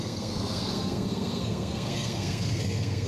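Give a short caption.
Norfolk Southern diesel freight locomotive's air horn blowing: two long blasts, a short one and another long one.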